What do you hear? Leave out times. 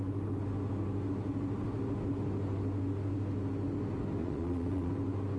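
Steady drone of a Diamond DA42's twin propeller engines heard inside the cockpit: a low hum with several steady tones over it, holding constant throughout.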